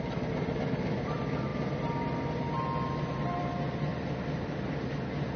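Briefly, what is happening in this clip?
CC 203 diesel-electric locomotive running at the platform.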